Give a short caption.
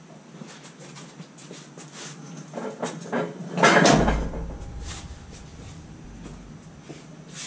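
A steel gantry crane carrying a lathe being pushed across a concrete floor.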